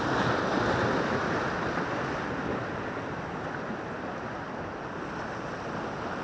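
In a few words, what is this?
sea waves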